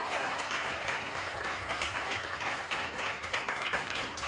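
Small audience applauding, a dense patter of many hands clapping with individual claps standing out.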